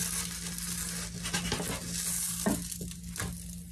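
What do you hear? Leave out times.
A pancake sizzling faintly in a frying pan while a spatula scrapes under it and flips it, with a few sharp taps of the spatula and pancake against the pan.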